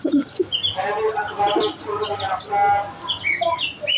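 Ducklings and chicks calling, a scatter of short high peeps mixed with lower clucking calls, the peeps coming more often in the second half.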